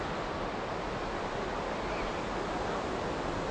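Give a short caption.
Ocean surf washing onto a sandy beach, a steady, even wash of sound without distinct breaks.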